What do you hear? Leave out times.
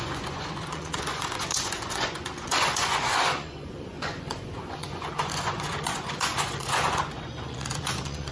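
Clear plastic keycap tray being handled and its tape slit with a knife: scattered light plastic clicks and taps.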